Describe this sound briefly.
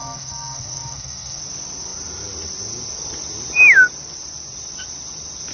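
Steady high-pitched chorus of insects.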